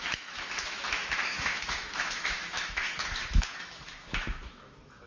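Audience applause, a crowd clapping, dying away near the end. A single low thump sounds about three and a half seconds in.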